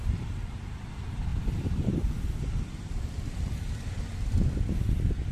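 Road traffic on a nearby road: a low, uneven rumble with a couple of louder swells, one midway and one near the end.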